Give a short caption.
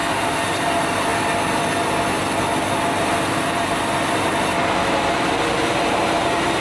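Sawmill band saw running steadily and ripping red meranti planks: a constant machine hum under the hiss of the blade in the wood.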